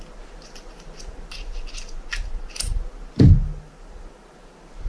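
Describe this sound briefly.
Small metal parts of a spinning reel's rotor and bail assembly clicking and scraping as they are worked loose by hand and with a small tool.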